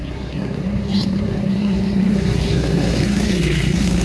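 Motorcycle engine running as it approaches and passes close by, growing steadily louder to a peak near the end.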